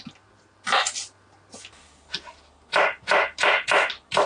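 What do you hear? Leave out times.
Chef's knife cutting a peeled raw potato on a cutting board: a series of separate sharp knife taps on the board.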